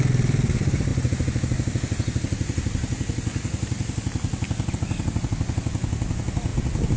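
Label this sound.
motorcycle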